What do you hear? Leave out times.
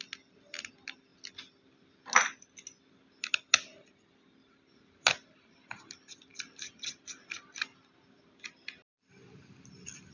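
Small sharp clicks and taps of fingers and plastic parts being handled inside an open laptop, working the battery cable connector and the coin-cell CMOS battery.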